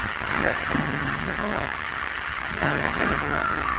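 Noisy gym room sound during sparring on a mat: a steady hiss with faint background voices and two soft thumps, about a second in and near three seconds.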